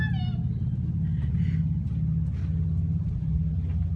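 Steady low engine hum, like a vehicle idling, holding an even pitch throughout.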